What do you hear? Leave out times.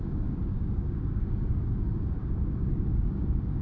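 Steady low rumble of tyre and engine noise heard from inside a car cruising on a motorway, with a faint even engine hum.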